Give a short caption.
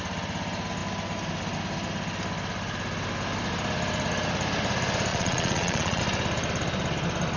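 Small gasoline engine of a homemade band sawmill running steadily, driving the band blade as the saw head cuts through a walnut log.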